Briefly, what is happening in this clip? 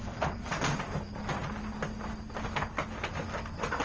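Irregular rustling and light clicking of a plastic-coated fabric wardrobe cover being pulled and tugged down over a metal-tube frame, with a faint steady hum beneath.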